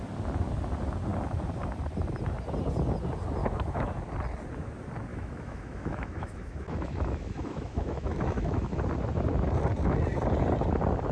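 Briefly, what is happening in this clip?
Strong wind buffeting the microphone.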